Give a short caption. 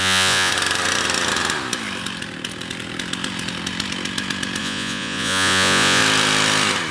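Two-stroke chainsaw running at the trunk of a dying oak.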